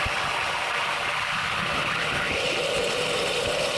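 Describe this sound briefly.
Tap water running in a steady stream from a mixer tap into a ceramic bathroom sink and down the drain, its splash changing as a kitten paws at the stream.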